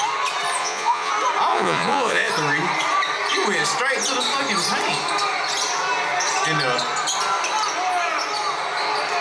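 Game sound from a basketball game in a gymnasium: a ball bouncing on the hardwood court and many short sneaker squeaks, over crowd voices echoing in the hall.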